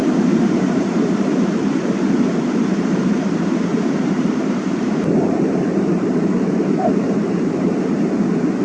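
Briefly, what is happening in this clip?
River water rushing over a low concrete step, a steady, loud whitewater rush.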